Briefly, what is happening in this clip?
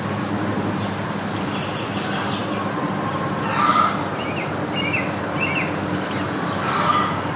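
Early-morning farm ambience dominated by the steady high chirring of crickets, over a low steady hum.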